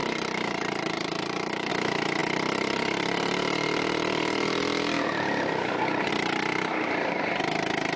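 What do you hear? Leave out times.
Go-kart's small gasoline engine running hard under throttle, heard from the driver's seat, its pitch rising and falling as it accelerates down the straights and eases off for corners, with a few brief dips where the throttle is lifted.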